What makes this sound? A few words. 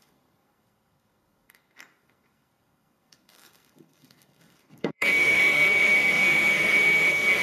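power saw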